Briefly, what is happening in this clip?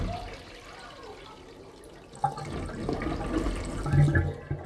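Toilet flushing.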